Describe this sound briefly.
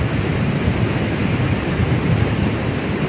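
Small waterfall pouring over rock ledges into a river pool: a steady, even rush of falling water.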